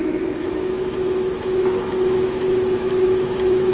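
Room tone: a steady hum holding one pitch, with a fainter lower tone, over a soft hiss.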